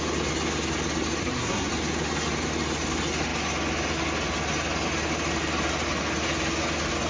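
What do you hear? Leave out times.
Mobile screening plant running steadily: a diesel engine's constant low hum under the even rush and rattle of its screen and conveyors.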